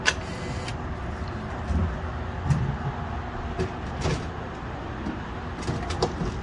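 Steady low rumble of road traffic, with a few separate sharp clicks and knocks over it.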